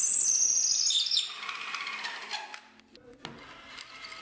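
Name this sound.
tenon cutter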